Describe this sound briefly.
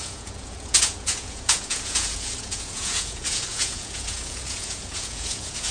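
Clear plastic bag rustling and crinkling under hands pressing and smoothing it.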